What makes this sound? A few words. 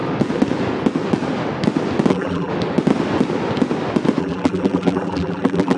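fireworks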